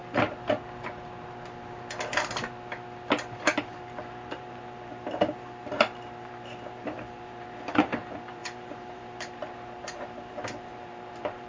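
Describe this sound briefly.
Scattered small clicks and light knocks, irregularly spaced, as parts are handled and fitted at a moped's rear wheel hub and sprocket. A steady faint hum runs underneath.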